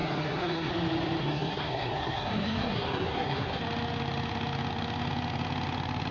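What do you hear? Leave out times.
Small engine of a ride-on snowblower tractor idling just after a cold start, warming up with the auger not engaged.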